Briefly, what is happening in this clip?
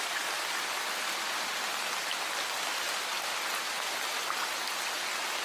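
Heavy rain falling steadily: an even hiss with scattered sharper drop hits.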